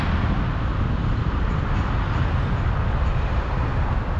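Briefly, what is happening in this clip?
Road traffic: a steady low rumble of motor vehicles, with three brief swishes of vehicles passing close by.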